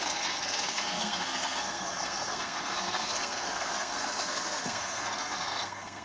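Sunsun JP-024F internal aquarium filter running: a steady low hum under a loud, even rushing hiss of pumped water. The hiss dips for about a second near the end while a hand works at the filter, then comes back.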